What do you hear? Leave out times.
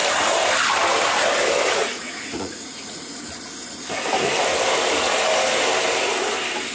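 Water running from a handheld shower head into a bathtub.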